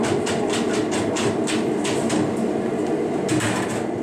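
Steady roar of a glassworks furnace, with a run of quick, even taps or clicks, about five a second, for the first half and a few more near the end.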